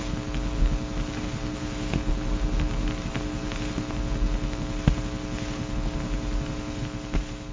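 A steady droning hum with a low rumble, holding one unchanging pitch, with a few faint clicks scattered through it.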